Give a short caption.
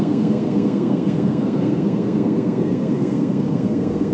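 Cabin noise of a Boeing 737-800 descending on approach, heard inside the cabin at a window seat beside its CFM56-7B turbofan engine: a steady low rumble of engine and airflow with a faint hum, unchanging throughout.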